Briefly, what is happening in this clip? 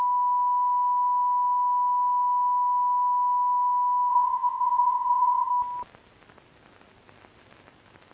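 A steady 1 kHz line-up tone, the reference tone that goes with colour bars for setting audio levels.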